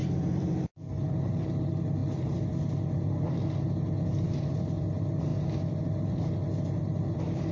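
Diesel local train heard from inside the carriage while running: a steady low engine drone with track rumble. The sound cuts out for an instant about half a second in.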